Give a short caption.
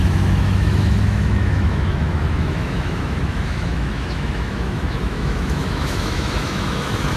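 Steady outdoor city traffic noise.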